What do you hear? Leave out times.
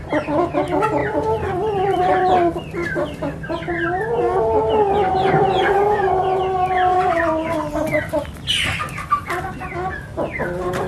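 Chickens, a rooster and two hens, clucking and calling almost without pause: many short clucks, with a few longer drawn-out calls.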